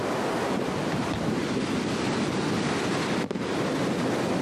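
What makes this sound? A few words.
fireworks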